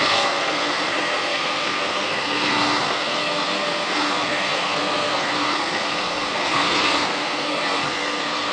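Handheld hair dryer running steadily, a loud rush of blown air with a faint hum, briefly louder about three and seven seconds in as it is moved around the hair.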